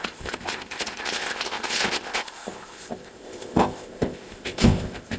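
Handling noises at a toolbox drawer: a run of sharp clicks and short rustles, with a heavier thump near the end.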